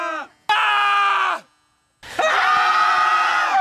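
People screaming: a scream tails off at the start, then come two long, high held screams, the second one longer, each dropping in pitch as it ends.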